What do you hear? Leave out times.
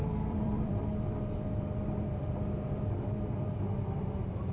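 Solaris Urbino 18 Hybrid articulated bus running, its hybrid drivetrain giving a steady hum with a constant low tone and a fainter higher whine.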